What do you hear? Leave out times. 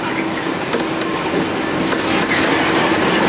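A train approaching, its sound growing steadily louder, with a steady hum and wheels clicking over the rail joints.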